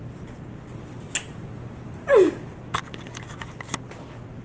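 Handling noise from a phone being moved about while filming: scattered sharp clicks and rubbing. About two and a half seconds in comes a short falling tone, the loudest sound here.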